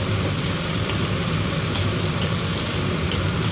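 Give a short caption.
Stir-fry sizzling in a nonstick wok as chives, dried tofu and pork are tossed with a wooden spatula, with small scrapes and taps of the spatula against the pan. A steady low hum runs underneath.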